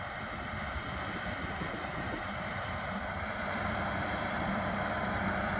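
Large farm tractor running with its mounted grass mower, getting steadily louder as it comes closer.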